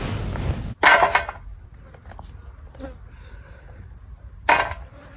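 Charred sticks of homemade charcoal clattering against a metal tin: two short, loud rattles about four seconds apart, after a brief rush of wind noise that cuts off about half a second in.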